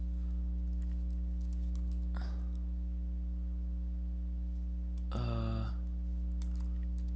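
Typing on a computer keyboard: scattered light keystrokes over a steady low electrical hum, with a short vocal sound about five seconds in.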